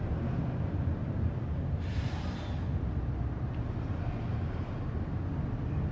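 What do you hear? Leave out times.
A man's sharp breaths, three of them.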